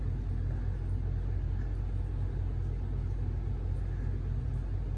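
Steady low rumbling hum, unchanging throughout.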